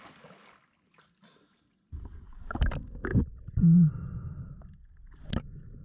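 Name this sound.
water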